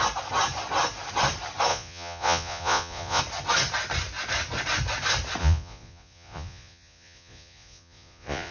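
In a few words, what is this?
bone saw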